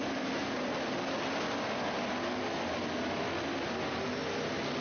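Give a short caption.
A pack of IMCA modified dirt-track race cars running their V8 engines hard at racing speed. It is a loud, continuous engine drone whose pitch wavers up and down as the cars go through the turn.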